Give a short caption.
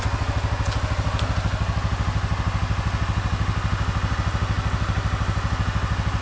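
ATV engine idling steadily with an even low throb while the four-wheeler stands still.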